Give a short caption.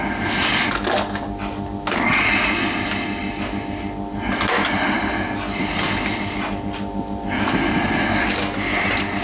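Hands scattering yellow bell pepper pieces onto salad greens in a steel baking tray: soft rustling in short spells.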